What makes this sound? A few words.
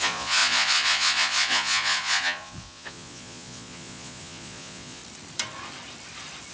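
griddle scraper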